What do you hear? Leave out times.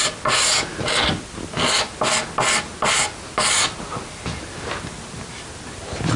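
Card scraper drawn along a wooden door stile in a quick run of short scraping strokes, taking wafer-thin shavings to clear burn marks from the veneer.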